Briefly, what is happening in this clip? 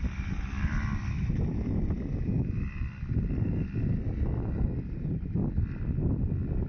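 ATV engine running, with a loud, uneven low rumble.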